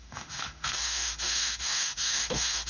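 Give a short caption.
Fingers rubbing back and forth over paper, smoothing a paper piece flat on a journal page.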